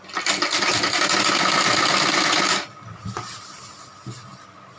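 A sewing machine stitching down a folded waistband seam: a short click at the start, then a rapid, even run of stitches for about two seconds that stops abruptly.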